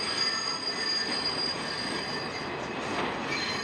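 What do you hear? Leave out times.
R160 subway cars rolling slowly around a tight curve, their wheels squealing in several long, high-pitched tones over a steady rumble, with wheel clicks over the rail joints.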